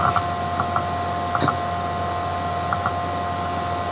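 Steady electrical hum, with a few faint light clicks of a plastic eyeshadow compact being handled, mostly in the first second.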